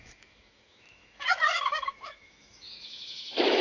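A turkey gobbles once, a fast rattling call, about one and a half seconds in. Near the end a hiss swells up into a loud downward whoosh.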